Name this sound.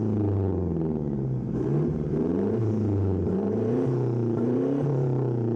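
truck exhaust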